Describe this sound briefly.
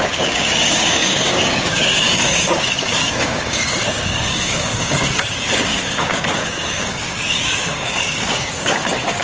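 Two radio-controlled monster trucks racing on concrete: their motors whine up and down with the throttle, over tyre noise, with sharp knocks as they run over and land off wooden ramps.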